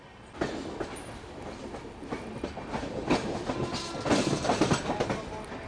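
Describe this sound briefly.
Passenger train coach's wheels running on the track, heard from the open coach door.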